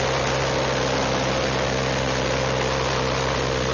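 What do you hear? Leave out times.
Large twin-tube valveless pulsejet engine starting: a brief hiss.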